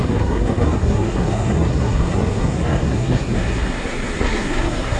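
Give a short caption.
Steady rush of wind on the microphone of a bicycle rider's helmet or chest camera while riding.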